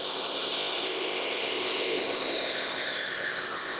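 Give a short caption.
Twin JetCentral Super Eagle model jet turbines, about 30 lb of thrust each, on a large RC F-4 Phantom, running as it taxis. Their high whistling whine rises and falls in pitch with the throttle.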